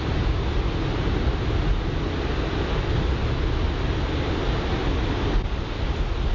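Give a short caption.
Wind buffeting the microphone in a steady low rumble, over the continuous wash of breaking surf.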